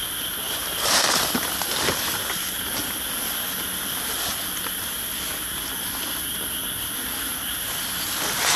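Night insects calling in a steady, continuous high-pitched drone, with footsteps rustling through grass and dry leaves about a second in and again near the end.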